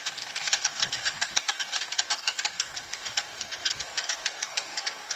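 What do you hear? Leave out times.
Rapid, irregular rattling and knocking in the cockpit of an Embraer regional jet rolling out on the runway after touchdown.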